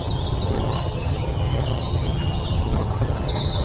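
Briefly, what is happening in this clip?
Outdoor rural ambience.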